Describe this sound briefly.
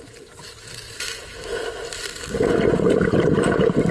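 Water heard through a submerged camera: muffled, with faint scattered clicks and crackles.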